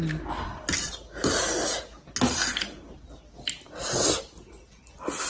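Eating Korean ramen noodles close to the microphone: a short falling hum, metal cutlery clicking against a plate several times, then two hissing slurps of noodles, the second near the end.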